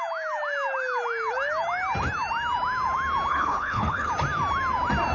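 Two emergency-vehicle sirens sounding together: one a fast warbling yelp, the other a slow wail that falls, rises again about one and a half seconds in, then falls near the end. From about one and a half seconds in, a low rumble and a few thumps sit beneath them.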